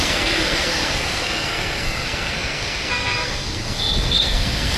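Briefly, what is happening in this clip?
City street traffic noise from a ride along a wet street.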